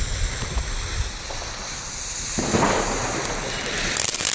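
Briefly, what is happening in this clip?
Funke flower fountain, a small ground firework fountain, lit and burning.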